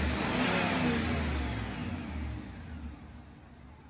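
Car engine revving, its pitch rising and falling, then dropping back toward idle about halfway through, with a whine that falls away with the revs. The noise is put down to a newly fitted drive belt that is too tight, though a pulley could be to blame.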